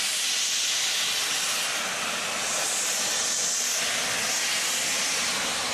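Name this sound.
steam locomotive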